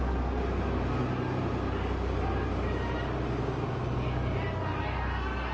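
Blue sleeper-train coaches and an electric locomotive rolling slowly past along the platform, a steady low rumble and hum, with a crowd of onlookers talking over it.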